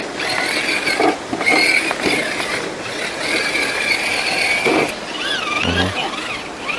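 Axial Trail Honcho RC crawler's electric motor and gears whining in short pulls of throttle, stopping and starting, with a few knocks of the tyres and chassis against rocks.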